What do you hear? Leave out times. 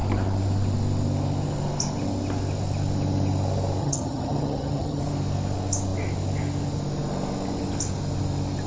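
Outdoor insect chirping.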